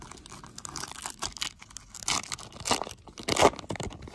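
Plastic foil wrapper of a Topps Fire baseball card pack being torn open and crinkled: a run of irregular crackling tears, loudest a little past two seconds in and again about three and a half seconds in.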